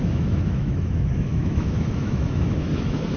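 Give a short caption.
Wind buffeting the microphone with a rough, uneven low rumble, over the steady wash of sea waves.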